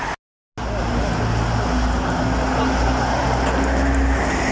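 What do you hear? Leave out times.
City buses running and pulling past in street traffic, with steady engine and road noise.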